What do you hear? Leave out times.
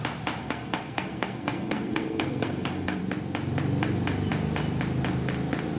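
Toyota Avanza electric in-tank fuel pump running out of the tank, spitting fuel from its outlet in a rapid, regular pulsing over a low motor hum that swells at times. The sound is faint.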